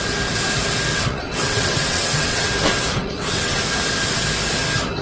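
Roland wide-format inkjet printer printing decals: the print-head carriage sweeps across with a steady hiss, dropping off briefly about every two seconds as it reverses at the end of each pass.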